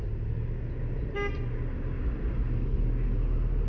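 A single short car horn beep about one and a half seconds in, over a steady low rumble.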